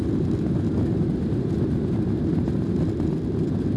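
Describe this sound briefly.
Boeing jet airliner's engines and airflow heard inside the cabin during the climb just after takeoff: a loud, steady low rumble.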